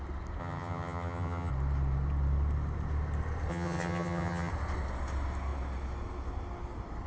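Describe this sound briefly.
Street cat eating wet food from a glass bowl, close to the microphone: chewing and lapping with many small clicks of teeth against food and bowl. Under it a loud low rumble swells and fades several times.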